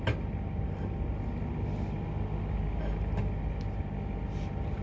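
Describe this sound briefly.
Steady low machinery hum in a metal-fabrication shop with a few light metal knocks.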